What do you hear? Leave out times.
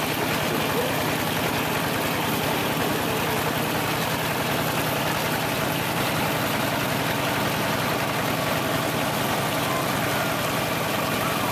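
Small boat's engine running steadily as it motors through floodwater.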